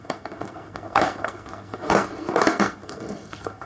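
Cardboard door of an advent calendar being pried open and the compartment rummaged, in several short crinkling, crackling bursts, the loudest about a second in and twice just after two seconds in.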